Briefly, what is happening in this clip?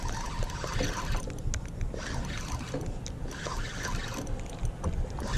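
Spinning reel cranked steadily to retrieve line, its gears whirring faintly with a few small clicks, under a steady low rumble.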